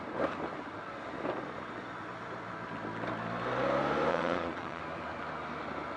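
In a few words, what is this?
motorcycle engine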